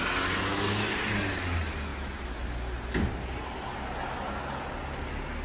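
City street traffic with a steady low rumble. A car passes close about half a second in, engine and tyres swelling and then fading, and a single sharp knock comes about halfway through.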